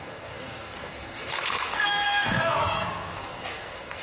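A spectator calls out a short held shout over the stadium's steady background hiss between points, just after a few quick sharp clicks.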